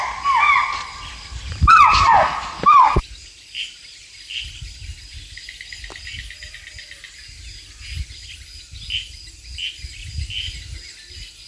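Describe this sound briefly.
Forest ambience.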